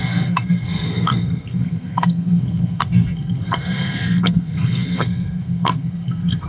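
Steady low hum inside a car, with scattered irregular clicks and a few short hisses close to the microphone.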